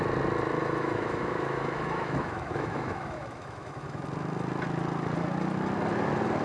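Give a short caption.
Motorcycle engine running as the bike rides along at low speed, heard through a microphone inside the rider's helmet.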